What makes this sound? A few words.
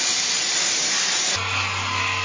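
rotary tool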